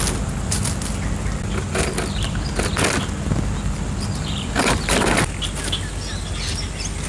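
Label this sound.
rustling grass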